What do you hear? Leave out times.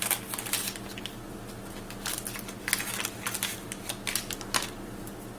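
Small clicks, taps and light rustling of hands handling craft things: brass wax-seal stamp heads picked out of a plastic box of wax beads and set down on the table, and a ribbon strip being handled.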